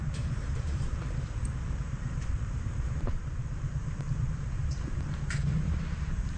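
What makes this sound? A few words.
wind noise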